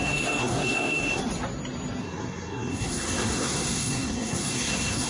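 Plastic glove making machine, a bottom-seal bag making machine with a heat-sealing and cutting head, running at production speed: a dense, steady mechanical noise with a low hum.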